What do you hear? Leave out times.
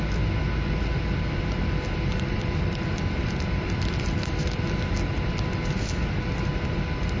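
Airliner cabin noise on approach with the flaps lowered: a loud, steady rumble of engines and airflow.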